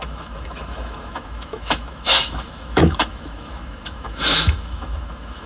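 Handling noises from eating at a table: a sharp tap about two and a half seconds in, with a lighter tick before it and two short rustles around it.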